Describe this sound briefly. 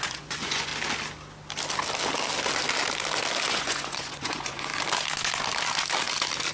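Crinkling of a small plastic snack packet as it is handled and opened by hand.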